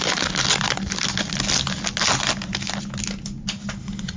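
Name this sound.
card pack wrapper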